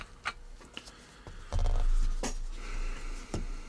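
Gloved hands handling an open-backed mechanical watch on a work mat: a few light, sharp clicks and a brief rustle about two seconds in.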